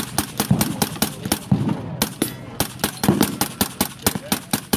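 Suppressed AR-15-style rifle in 5.56 firing rapid semi-automatic shots, about five a second, with a brief pause around two seconds in.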